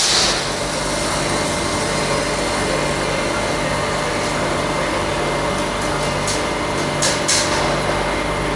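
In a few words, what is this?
machinery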